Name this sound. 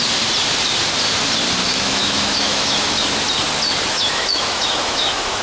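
bird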